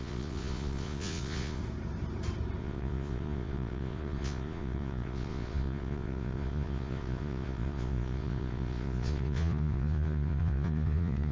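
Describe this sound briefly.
Detroit Diesel Series 50 diesel engine of a New Flyer D40LF bus, heard from inside the cabin.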